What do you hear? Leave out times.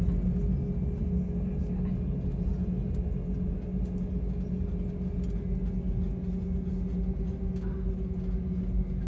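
Steady low drone inside a jet airliner's cabin as it taxis.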